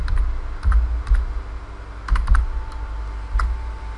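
Typing on a computer keyboard: irregular key clicks, several with a low thump under them.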